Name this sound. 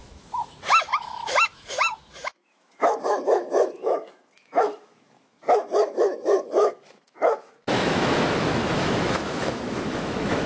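animals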